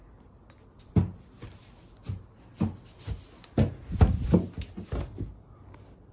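Irregular dull thumps and rustling of movement in a horse stall bedded with shavings: about ten soft knocks, heaviest around the middle, from handling and steps.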